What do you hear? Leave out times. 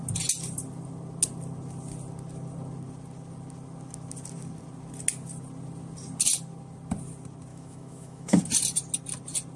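Paper slips and a sheet of paper being handled and folded, rustling and crinkling in many short bursts over a steady low hum.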